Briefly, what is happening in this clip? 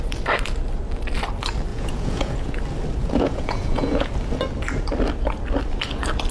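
Close-miked eating of whole shell-on marinated prawns: repeated biting, crunching of shell and wet chewing, in dense irregular clicks and crackles.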